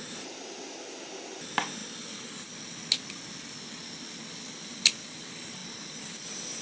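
Two small DC cooling fans running, a steady whir and hiss, with three short sharp clicks in the middle.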